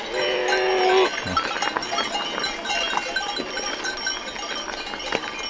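A goat bleats once, about a second long, over the steady clinking of the herd's neck bells.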